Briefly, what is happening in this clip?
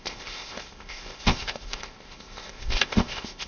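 Paper pages of a journal being turned and shuffled by hand, rustling, with a few sharp knocks as the book is handled.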